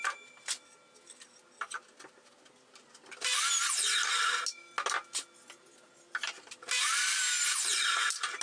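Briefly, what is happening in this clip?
Wooden strips knocking and clattering as they are handled.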